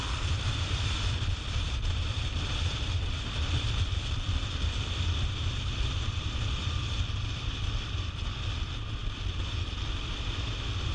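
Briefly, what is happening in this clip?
Motorcycle riding at a steady cruising speed, heard as constant wind rush and buffeting on the microphone with engine and road noise underneath, without any change.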